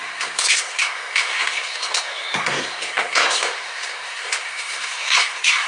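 Irregular clicks, knocks and rustles from handling a small submersible aquarium pump and its plastic tubing while connecting them. The loudest knocks come around a second in and near the end.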